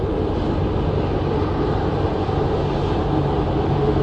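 Hovercraft running, a steady hum of engine and air propellers.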